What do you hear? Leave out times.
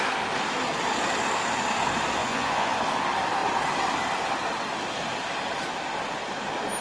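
City street traffic: vans and cars moving slowly past, a steady mix of engine and tyre noise.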